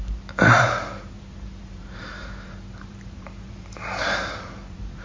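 A man breathing out audibly: four soft sighing exhalations about a second and a half apart, the first and loudest about half a second in.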